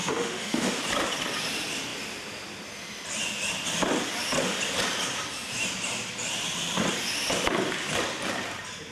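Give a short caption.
Radio-controlled monster trucks racing on a concrete floor: a steady high whir of motors, gears and tyres, broken by several sharp knocks as they hit and land off the ramps.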